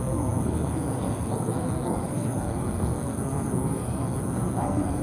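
Steady outdoor background noise, with a single sharp click just after the start and a run of faint, quick high chirps about one and a half seconds in.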